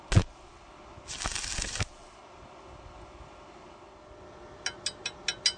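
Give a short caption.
Sharp knocks and scrapes on steel.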